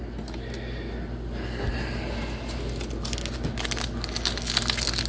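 Foil wrapper of an Upper Deck MVP hockey card pack crinkling as it is handled and torn open. It is faint at first and builds into a quick run of crackles over the last couple of seconds.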